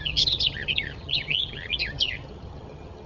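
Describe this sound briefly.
A songbird singing.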